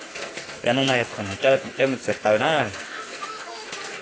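A person talking in short phrases, with a quieter stretch near the end.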